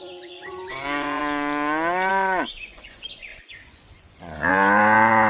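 A cow mooing twice: one long moo about half a second in, then a second, louder moo near the end.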